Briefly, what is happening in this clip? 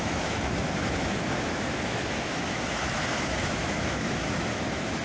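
Atlantic surf breaking and washing up a sandy beach.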